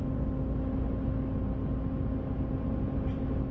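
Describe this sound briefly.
Volvo B7TL double-decker bus's six-cylinder diesel heard from inside the upper deck. It slows with a falling pitch.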